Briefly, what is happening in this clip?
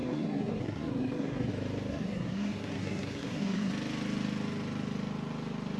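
A small engine running steadily throughout, with rustling and swishing of tent fabric as it is rolled up and pressed down.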